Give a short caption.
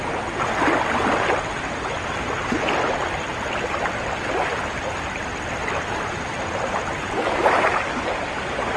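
Flooded river flowing with a steady rush, with irregular splashing and sloshing as a person wades through the shallows and hauls in a wet cast net.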